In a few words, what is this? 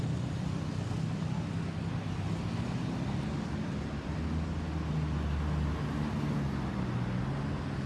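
jet airliner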